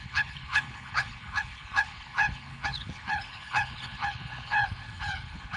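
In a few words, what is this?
goose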